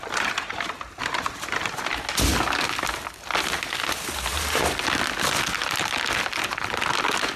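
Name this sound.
plastic bag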